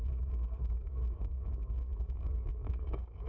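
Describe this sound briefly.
Mountain bike riding over rocky singletrack, heard through a GoPro: a constant low rumble of wind and vibration on the camera, with frequent sharp knocks and rattles as the bike clatters over rocks.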